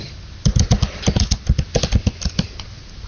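Typing on a computer keyboard: a quick run of about a dozen keystrokes over roughly two seconds, then it stops.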